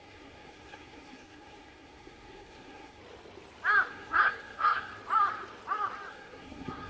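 A crow cawing: a quick run of five loud caws about two a second starting about halfway through, then a few fainter caws near the end. A small stream trickles steadily underneath.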